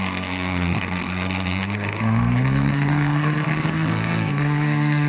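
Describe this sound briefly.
150 cc pit bike's single-cylinder four-stroke engine at racing revs, heard close up from the bike itself: it holds high revs, drops off into each corner and climbs again on the way out, over and over.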